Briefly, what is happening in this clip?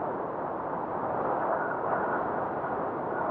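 Steady rushing, wind-like noise of a snowfall ambience track, a dull rush with no distinct events, swelling and easing slightly a few times.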